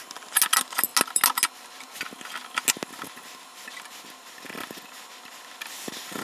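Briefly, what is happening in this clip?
Sheet-metal panels, small metal brackets and screws being handled and fitted, played back sped up, which makes a dense run of sharp metallic clicks and clinks.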